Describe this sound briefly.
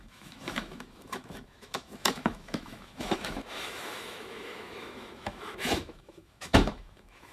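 A cardboard shipping box being opened by hand: tearing and rustling of cardboard and packaging, broken by several sharp knocks and bumps as the inner box is handled and lifted out of its foam end caps.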